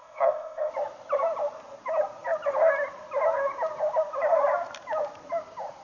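A pack of fox hounds baying in chase, many overlapping yelping calls with no break, the sound of the dogs giving tongue as they run a fox.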